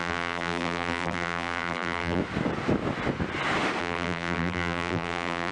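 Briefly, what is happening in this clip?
JR West electric multiple-unit trains passing at speed.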